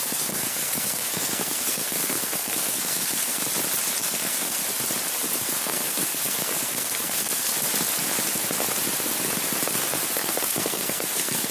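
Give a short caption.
Steady rain falling, with many close drops striking an umbrella overhead in sharp, scattered taps.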